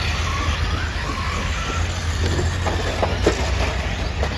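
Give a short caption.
Battery-electric RC rally cars racing on a dirt track: motor whine rising and falling as they speed up and slow down, over a steady low rumble. A few sharp knocks.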